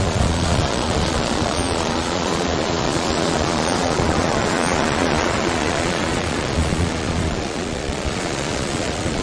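Ocean waves washing onto a beach: a steady rushing wash that swells a little in the middle and eases slightly near the end.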